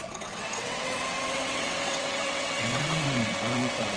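Electric hand mixer switched on about a third of half a second in and running steadily, its beaters whipping instant cappuccino, sugar and hot water in a glass into dalgona foam. Its whine creeps slightly higher in pitch near the end.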